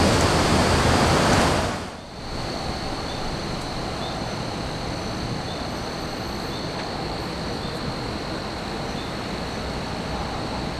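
A rush of wind or rustling leaves for about two seconds, cutting off sharply. Then a quieter evening outdoor ambience with a steady high insect drone and faint short chirps about once a second.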